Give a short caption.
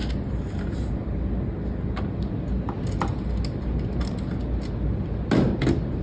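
Scattered small clicks and taps as a screwdriver works the screw terminals of a System Sensor COSMOD2W interface module's plastic terminal strip.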